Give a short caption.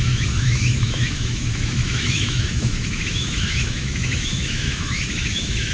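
Small birds chirping repeatedly over a low steady rumble that fades slightly over the course of the sound.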